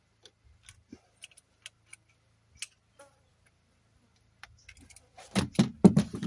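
Small metal plumbing fittings clicking and clinking as they are handled and worked with a hand tool: scattered light ticks, then a louder run of rapid knocking and scraping for about a second and a half near the end.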